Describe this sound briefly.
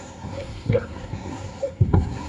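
A small boat being rowed.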